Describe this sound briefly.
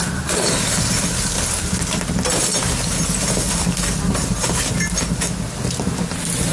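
Hot wood embers clinking and clattering as they are raked with a stick into a stone-sided grill trough, in a series of irregular bursts with sharp clicks between them.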